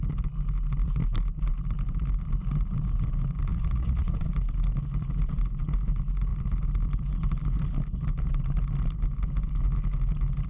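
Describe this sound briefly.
A vehicle engine running steadily under load, with wind rumbling on the microphone.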